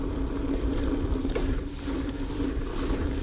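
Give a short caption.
GT Aggressor Pro mountain bike ridden along a dirt trail: tyres rolling on dirt under a steady low rumble, with sharp clicks and rattles from the bike over bumps.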